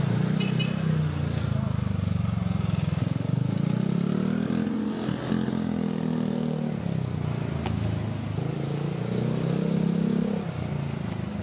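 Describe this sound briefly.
City road traffic heard from a bicycle: the engines of nearby vehicles rise and fall in pitch again and again as they speed up and slow down, over a steady road noise.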